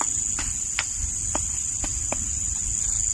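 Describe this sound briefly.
Steady high-pitched drone of an insect chorus, with scattered short clicks and scrapes of a wooden stick pushing gravelly soil over seed holes.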